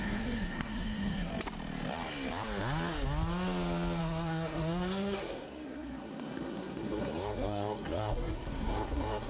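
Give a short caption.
Petrol chainsaw cutting up fallen tree trunks. Its engine revs up and drops back again and again, the pitch climbing and falling with each cut, with steadier idling stretches between.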